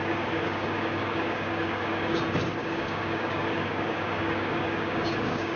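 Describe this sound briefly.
CNC wire straightening and cutting machine running: a steady loud mechanical hum as the wire is fed and straightened.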